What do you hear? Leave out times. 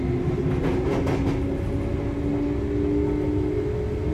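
Sotetsu 9000 series electric train under way.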